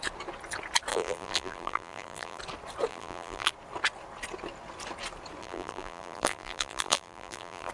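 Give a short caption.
A person eating.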